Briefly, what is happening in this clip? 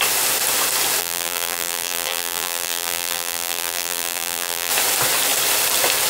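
Tempura-battered eggplant slices deep-frying in vegetable oil: a steady sizzle with frequent small crackles and pops.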